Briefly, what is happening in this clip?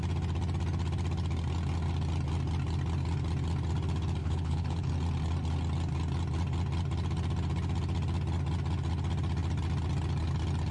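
Demolition derby stock truck's engine idling steadily, heard loud and close from inside the stripped-out cab.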